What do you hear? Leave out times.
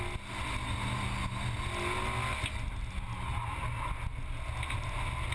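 Honda S2000's inline-four engine revving up and down while driven hard through an autocross course, its pitch rising and falling several times. A steady low rumble of wind on the outside-mounted camera runs underneath.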